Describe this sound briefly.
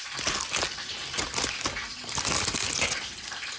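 Aluminium foil crinkling and crackling around a broiled fish as a fork works into it, in scattered crisp clicks.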